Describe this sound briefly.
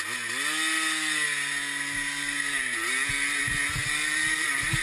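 ATV engine revving up and down over and over as the quad is ridden along a rough dirt trail. Frequent short thumps and knocks run through it.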